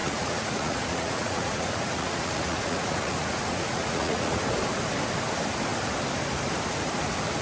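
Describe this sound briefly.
Steady rush of a mountain creek tumbling over a boulder bed.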